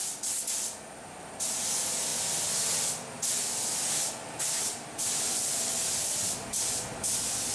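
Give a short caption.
Compressed-air gravity-feed spray gun hissing as it sprays paint onto car bodywork.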